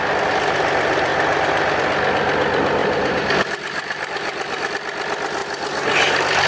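Audi A7's V6 TDI diesel engine idling roughly, with an even pulsing beat, and shaking. The cause is an injector hold-down bolt pulled out of the cylinder head's threads, so an injector has lifted and the engine is smoking. The sound drops in level a little under three and a half seconds in.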